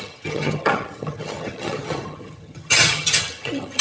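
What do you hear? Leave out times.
Kitchen utensils clinking and clattering: a metal spoon and dishes knocking together in a handful of sharp clinks, with scraping and rustling between them.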